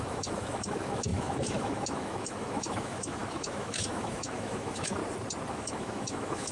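Car turn-signal indicator clicking faintly and evenly, about two and a half sharp ticks a second, with a couple of soft low thuds a little over a second in.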